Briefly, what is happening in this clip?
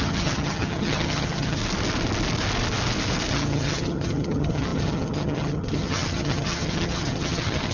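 Rain beating on a moving car's roof and windshield in a steady hiss, over the low drone of the car running on a wet road.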